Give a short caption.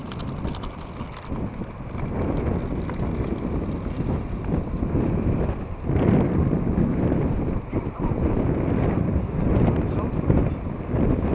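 Wind buffeting the microphone on an exposed beach.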